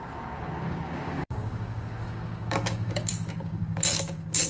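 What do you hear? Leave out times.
Hand socket ratchet clicking as it loosens the nylon nuts on a Harley-Davidson Evolution air-cleaner cover.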